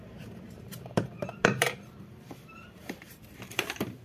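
Sharp metallic clinks and taps of a screwdriver working against the metal housing of a ceiling fan motor, a string of separate hits with the loudest coming between one and two seconds in.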